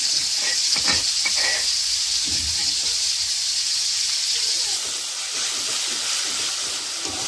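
Ground chili paste sizzling as it fries in oil in a steel wok, stirred with a metal spatula. A few sharp scrapes of the spatula come about half a second in, and the sizzle eases a little about halfway through.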